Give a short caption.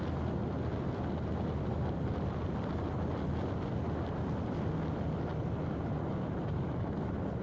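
Steady engine and road noise of a vehicle driving along at an even pace, with a low engine hum under a continuous rush of tyre and wind noise.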